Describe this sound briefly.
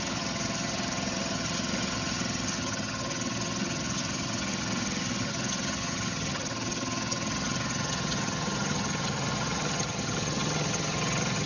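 Maxwell Hemmens model steam engine running steadily under steam from its vertical boiler: a fast, even mechanical beat over a steady hiss.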